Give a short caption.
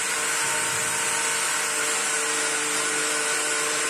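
Angle grinder with an 80-grit flap disc grinding down a welded seam on a car's steel wheel arch, running steadily.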